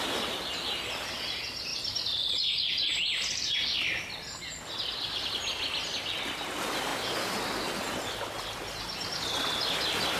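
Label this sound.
waves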